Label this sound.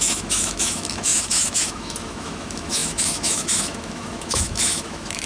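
spray can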